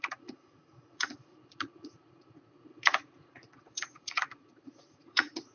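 Computer keyboard keys pressed in irregular single clicks and short runs, fairly quiet, over a faint steady hum.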